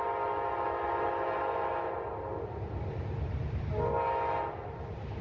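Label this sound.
train horn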